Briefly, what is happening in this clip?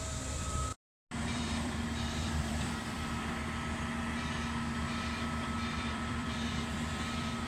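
Rail engineering machinery running steadily, with a steady high whine over the engine noise.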